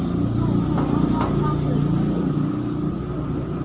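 A motor vehicle engine running steadily close by in street ambience, with a few light clicks and a short word from a voice.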